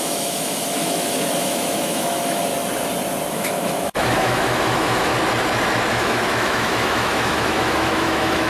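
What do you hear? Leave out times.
V/Line N-class diesel-electric locomotive's EMD 12-645 two-stroke V12 diesel idling close by, a steady, even low throb.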